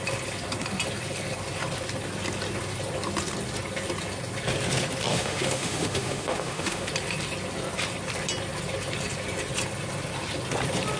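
Lumps of charcoal and pieces of coconut husk clicking and rustling as they are packed by hand into a clay pot. The small clicks come scattered and bunch up about four and a half seconds in and again near the end.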